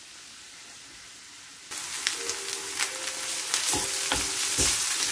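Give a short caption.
Diced red and green peppers and onion sizzling in oil in a frying pan, stirred with a wooden spoon that scrapes and clicks against the pan.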